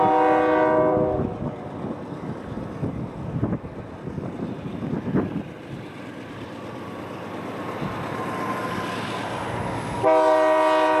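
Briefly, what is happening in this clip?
GE C40-8 diesel locomotive sounding its air horn in a series of about six blasts, most of them long.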